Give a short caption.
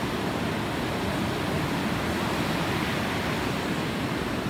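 Ocean surf: a steady rush of waves breaking and washing in, swelling a few times as a wave breaks.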